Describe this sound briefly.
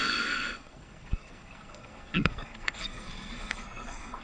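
Open-circuit scuba regulator breathing underwater.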